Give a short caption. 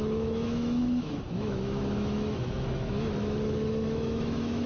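UTV fitted with a 1000 cc motorcycle engine, driving under power.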